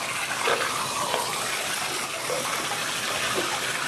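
Tap water running steadily into a bathtub.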